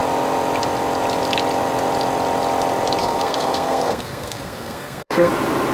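Flowjet electric water pump on the Jeep's onboard water system running with a steady hum while water spatters from the outlet, stopping about four seconds in.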